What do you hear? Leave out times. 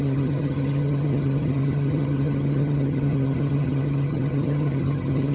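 Cabin noise over the wing of a Boeing 737-800 on the ground, its CFM56-7B turbofans running steadily at idle: a low hum with a few faint, steady high tones above it.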